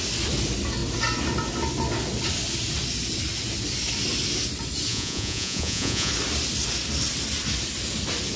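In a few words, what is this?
refrigerant hiss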